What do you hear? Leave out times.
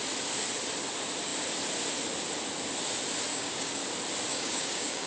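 Steady rushing background noise.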